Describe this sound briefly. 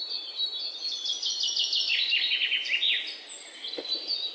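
Small birds singing: repeated runs of quick, high chirps that step down in pitch, one after another.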